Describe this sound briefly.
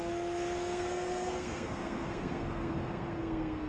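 BMW S1000RR's inline-four engine at high revs on track.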